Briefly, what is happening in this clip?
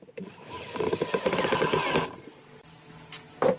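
Cordless drill-driver running in several bursts.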